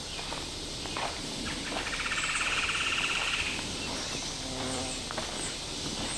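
Footsteps on a dirt trail. A fast-pulsed buzzing trill swells and fades about two to three and a half seconds in.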